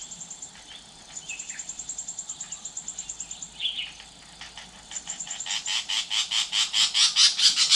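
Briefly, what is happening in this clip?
Wild animal calls: several runs of fast repeated trilled notes.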